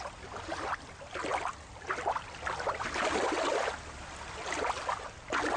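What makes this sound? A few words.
water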